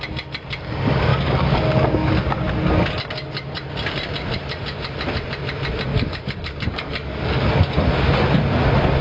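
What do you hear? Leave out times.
Diesel engine of a Kobelco SK200 hydraulic excavator running under working load, its level rising and falling, with stretches of a fast, even pulsing beat.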